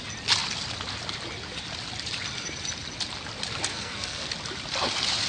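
Sea water lapping and trickling around concrete breakwater blocks, with a short sharp click about half a second in. From about five seconds the water noise grows louder, ending in splashing as a foot steps into the shallow water.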